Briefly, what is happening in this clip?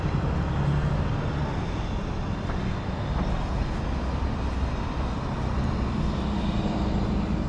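Steady traffic noise from cars driving past on a multi-lane road, with engine and tyre rumble rising and falling as vehicles go by.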